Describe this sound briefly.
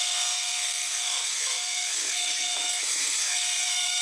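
Ryobi table saw running and ripping a 2x6 board lengthwise, with a steady whine under the cutting noise.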